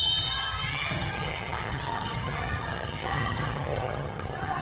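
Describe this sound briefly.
A volleyball being struck in a gymnasium.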